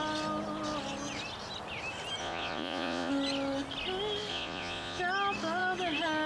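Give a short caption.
A woman singing slow held lines over acoustic guitar, with gaps between phrases. Birds chirp throughout in the background.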